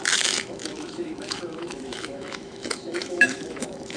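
Close-up chewing of a crunchy taco: wet mouth clicks and crunches, with one louder, longer crunch near the start and a sharp click about three and a half seconds in.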